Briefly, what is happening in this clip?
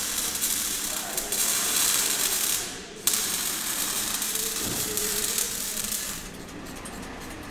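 Exhaust-shop work on the car's new exhaust.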